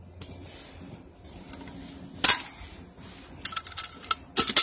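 Lid of a metal gallon paint can being pried off with a tool: sharp metal clicks and clinks, one about two and a half seconds in and a quick cluster of them near the end.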